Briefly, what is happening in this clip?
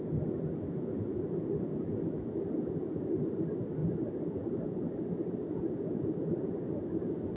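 Mountain stream in muddy flood, its brown floodwater rushing in a steady, low, unbroken noise.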